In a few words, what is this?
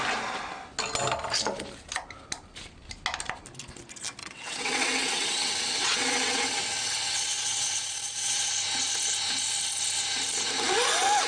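milling machine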